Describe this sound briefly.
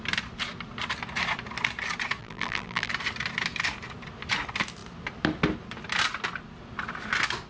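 Stainless-steel heat-treating foil packets being cut open with tin snips and crinkled apart, with knife blades clinking as they come out.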